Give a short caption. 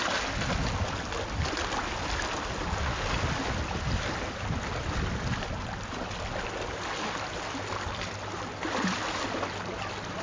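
Small sea waves lapping and splashing against shoreline rocks, with a few louder washes, under wind rumbling on the microphone.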